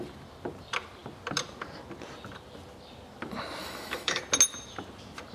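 Ratchet wrench clicking in short, irregular strokes while loosening the 15 mm nut on the air-conditioning line fitting at the compressor, with a quick run of clicks about three and a half seconds in.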